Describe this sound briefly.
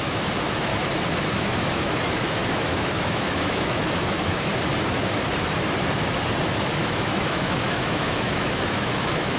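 Flood-swollen creek rushing in whitewater over limestone ledges and a low waterfall: a loud, steady rush of water.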